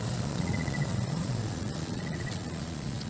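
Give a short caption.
Outdoor ambience: a steady low rumble.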